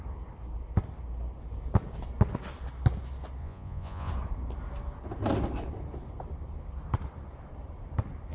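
A basketball bouncing on an outdoor asphalt court as it is dribbled: sharp single bounces about a second apart, with a louder, longer knock about five seconds in.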